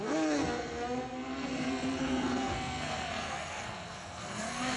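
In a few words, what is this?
motorcycle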